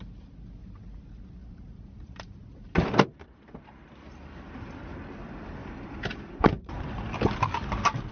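A drive-through order being taken in through the driver's window of a car with its engine running, over a steady low hum. A couple of sharp knocks come about two and a half and six and a half seconds in, and paper bag rustling and handling noise grows toward the end as the iced coffee and the Dunkin' paper bag come into the car.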